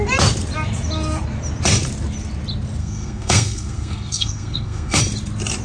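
A pelu, a Samoan machete, chopping into the trunk of a small tree: four sharp blade strikes into wood, evenly spaced about a second and a half apart.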